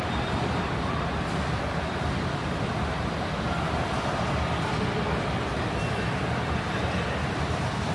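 Steady low rumble of aircraft and ground vehicles around an airport apron, with no separate events standing out.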